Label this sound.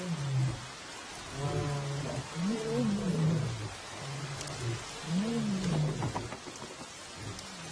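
rain, lion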